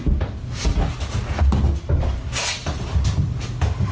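Handling noise of a heavy Douglas fir slab desktop being shifted and stood on end: a series of wooden knocks and low thumps, with a brief scrape about two and a half seconds in.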